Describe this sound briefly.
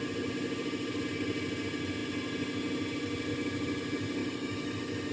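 CNC lathe running steadily while turning a small brass fitting: a constant machine hum with several steady tones above it, no knocks or pauses.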